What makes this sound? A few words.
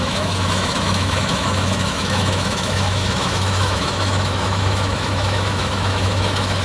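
combine harvester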